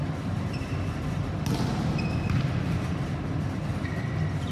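Volleyball rally in a gymnasium: two sharp smacks of the ball being played, a little under a second apart, near the middle, with a few brief high squeaks of shoes on the court floor over a steady low hum.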